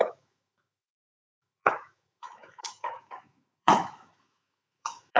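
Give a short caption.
Backgammon pieces clacking against the board in a series of separate sharp knocks.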